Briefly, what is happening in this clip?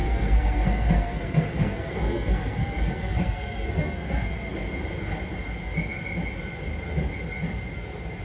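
Keisei Electric Railway commuter train passing over a level crossing: a low rumble of wheels knocking over the rail joints.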